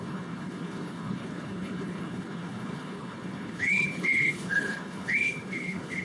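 Central heating boiler fan blowing air into a homemade waste oil burner while its starter fire burns, a steady rushing hum. About three and a half seconds in, a short whistled phrase of six notes, in two groups of three, each group starting with a rising and falling note, is the loudest sound.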